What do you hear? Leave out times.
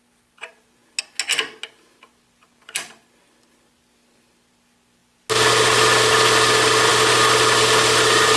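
A few light clicks and knocks as the workpiece is handled.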